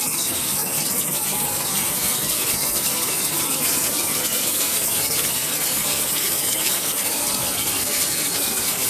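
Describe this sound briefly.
Plastic bag pelletizing line running: a loud, steady machine noise with a strong hiss and no breaks.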